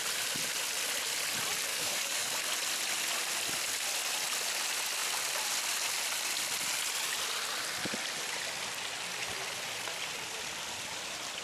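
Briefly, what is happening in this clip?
Plaza fountain's falling water making a steady splashing hiss.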